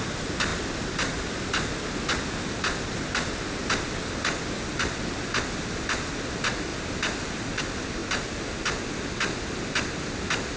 Green Ln, Malton, UK - field irrigation system ...
field irrigation system ... parabolic ... Bauer SR 140 ultra sprinkler to Bauer Rainstar E irrigation unit ... standing next to the sprinkler ... as you do ...
England, United Kingdom